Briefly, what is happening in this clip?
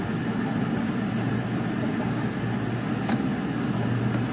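Airliner cabin noise during descent: a steady, low drone of engines and airflow.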